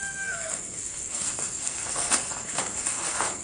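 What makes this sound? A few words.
rooster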